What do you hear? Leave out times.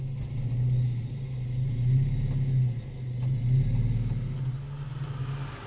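2016 Toyota Tacoma's engine running low and steady at idle as the truck crawls over rock in its 254:1 crawl gearing.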